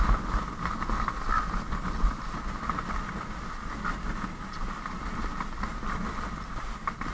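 Wind rumbling on the microphone of a camera moving quickly down a forest trail, with a steady hiss and scattered small knocks and rattles.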